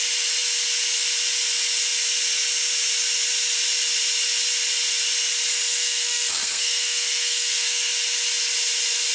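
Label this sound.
lathe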